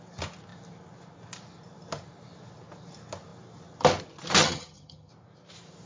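Dough being rolled out with a wooden rolling pin on a silicone mat: a few light wooden clicks and knocks, then two louder knocks close together about four seconds in.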